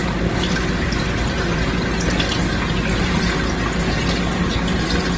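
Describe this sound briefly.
Reef aquarium water trickling and splashing steadily, with scattered small drips, over a low steady hum.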